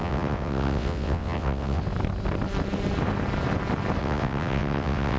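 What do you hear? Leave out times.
Small multirotor drone's electric motors and propellers whirring steadily as it flies, heard from its own onboard camera, with a low hum and some wind on the microphone.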